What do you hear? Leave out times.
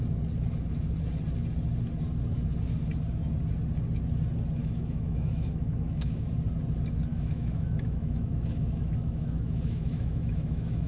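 Steady low hum of a car's engine idling, heard from inside the cabin. A few faint crackles come from gloved hands tearing crispy fried chicken.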